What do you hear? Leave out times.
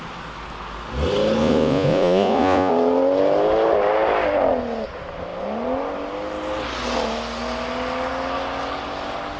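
Ford Mustang Shelby GT's V8 revving hard as it pulls away, its pitch rising and dropping through several upshifts. Later, other sports cars accelerate away in turn through their gears, with tyre hiss on wet tarmac.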